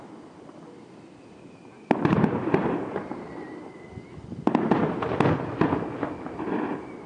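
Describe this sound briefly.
Aerial firework shells bursting in a display.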